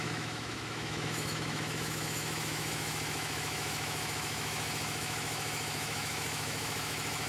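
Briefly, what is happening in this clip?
Band sawmill running steadily as its blade rips lengthwise through a bayur (Pterospermum javanicum) log: a constant machine hum with an even sawing hiss.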